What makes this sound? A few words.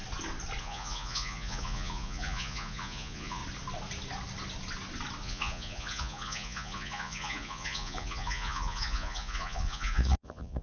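pouring water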